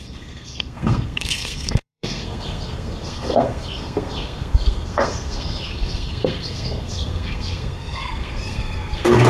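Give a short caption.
Knocks and clicks of wood being handled and set against the fence.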